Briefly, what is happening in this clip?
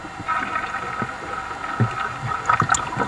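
Scuba diver breathing through a regulator underwater.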